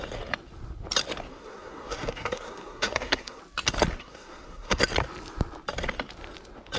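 Hand digging tools chopping into soil to open an irrigation channel around a young tree's roots: irregular sharp strikes about once or twice a second, with scraping between them.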